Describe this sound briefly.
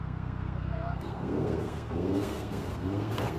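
Several cars accelerating past on a city street, their engines revving up in repeated rising sweeps as they pull through the gears.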